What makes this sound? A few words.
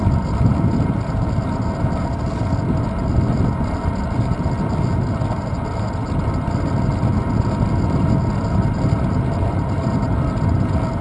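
bicycle riding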